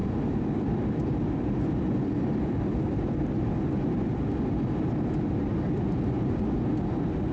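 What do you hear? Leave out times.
Steady cabin noise of an Airbus A320-232 on its descent, heard from a window seat beside the wing: rushing airflow and the hum of its IAE V2500 engine, with a steady mid-pitched drone running through it.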